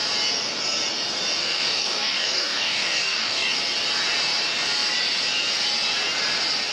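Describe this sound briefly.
Automatic straight-seam welding machine running along a steel pipe's longitudinal seam.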